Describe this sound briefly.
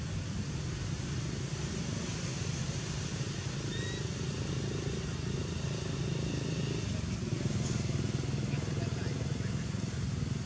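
Steady low rumble of distant motor traffic, with three brief high chirps spread through it.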